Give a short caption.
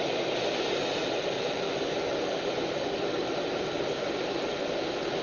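Steady jet-engine and airflow roar heard from inside a fighter jet's cockpit in flight, an even drone with a hiss above it.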